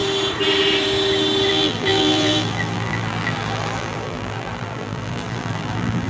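Vehicle horn honking in three blasts, the middle one longest, over steady street traffic noise.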